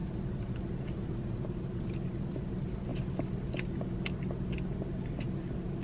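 A person chewing a bite of soft iced doughnut with her mouth closed, faint scattered mouth clicks, over the steady low hum of the car she sits in.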